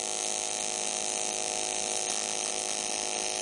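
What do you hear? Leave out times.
AC TIG arc from an Everlast 200DV welding cast aluminum: a steady buzz with a hiss over it. The welder is feeding filler rod to fill a V-groove ground into a crack in the casting.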